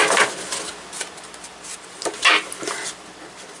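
A deck of oracle cards being shuffled by hand. There is a rustle of sliding cards at the start that fades out, then faint card clicks, with one short, louder burst of card noise about two and a half seconds in.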